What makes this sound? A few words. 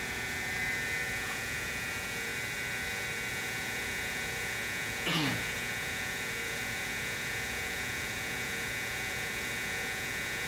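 CNC lathe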